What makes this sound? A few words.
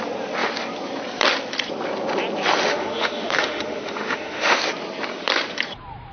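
softball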